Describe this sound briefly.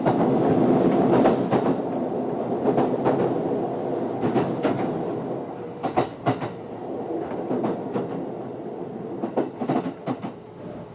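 Kintetsu 8600 series electric train with resistance-controlled DC traction motors running, heard from inside the car: a steady rumble of motors and wheels with a faint whine, and bursts of sharp clicks as the wheels cross rail joints.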